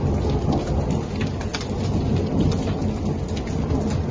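Snow hail (small icy pellets) falling steadily on pavement, cars and grass: a dense hiss with many small sharp ticks scattered through it, over a low rumble.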